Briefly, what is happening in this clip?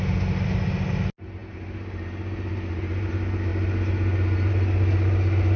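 John Deere 4955 tractor's six-cylinder diesel engine running steadily under load while pulling an air drill, a deep even drone.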